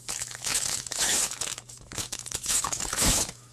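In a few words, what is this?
card pack wrapper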